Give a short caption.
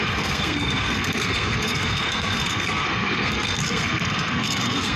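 Steady low rumble and hiss of background noise in a large empty hall, with a few faint clicks.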